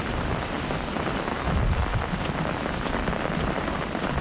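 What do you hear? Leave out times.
Steady rain pattering on an umbrella held overhead.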